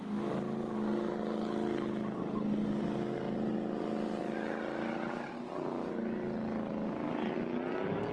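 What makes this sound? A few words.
pickup truck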